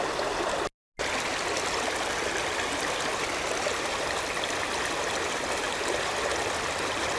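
Steady rush of water running over rocks in a small drainage channel, cutting out for a split second about half a second in.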